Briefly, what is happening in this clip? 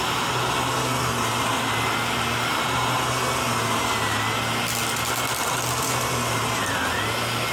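Upright vacuum cleaner running steadily on a thick shag rug, its motor whine dipping briefly now and then as it is pushed.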